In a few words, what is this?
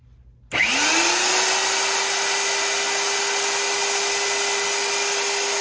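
magnetic drill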